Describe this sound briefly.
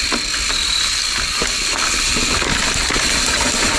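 Electric mountain bike riding over a leaf-covered dirt trail: tyres rolling and crackling over leaves.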